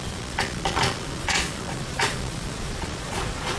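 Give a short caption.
Screwdriver clicking against motherboard screws and the sheet-steel PC case as the mainboard is unscrewed.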